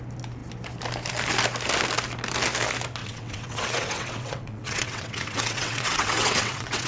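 Crumpled newspaper and paper-bag packing crinkling and rustling as hands unwrap glassware and lift another wrapped piece out of a cardboard box.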